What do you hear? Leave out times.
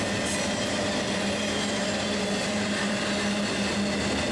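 Double-stack intermodal well cars of a Norfolk Southern freight train rolling past: a steady, loud rumble and rattle of steel wheels on the rails with a steady low hum underneath and a few faint clicks.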